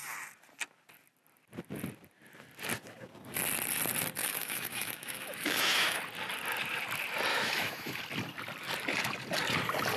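A hooked bass thrashing and splashing at the water's surface as it is reeled in toward the boat. It is a rough splashing noise that starts a few seconds in and carries on in uneven surges.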